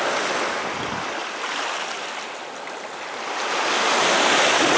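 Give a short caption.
Small waves washing in over a sand-and-pebble beach.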